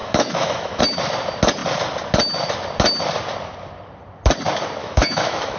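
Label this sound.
gunshots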